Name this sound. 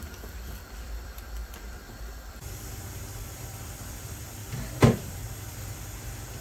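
pot lid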